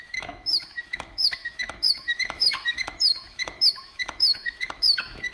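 Wooden treadle spinning wheel worked by foot, squeaking with a short click on each pedal stroke, about twice a second.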